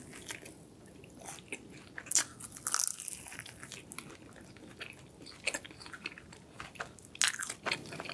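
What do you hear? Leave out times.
Close-miked biting into and chewing a flaky, sugar-coated chocolate-cream cronut.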